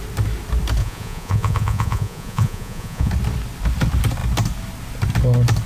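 Typing on a computer keyboard: irregular keystrokes, some in quick runs.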